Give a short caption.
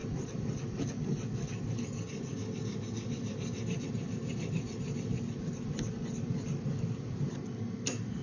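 A 3V steel knife blade being stroked back and forth on a wet natural Japanese finishing stone (Kyoto Shohonzan awase toishi): a steady rhythmic scraping, with an occasional sharp click.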